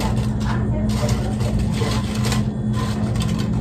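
Dried chiles de árbol faintly rustling and tapping against a nonstick comal as they are turned by hand while toasting, over a steady low hum.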